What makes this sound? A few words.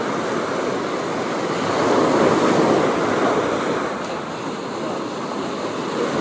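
ocean waves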